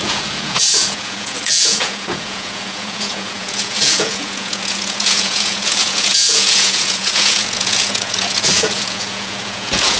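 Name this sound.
food preparation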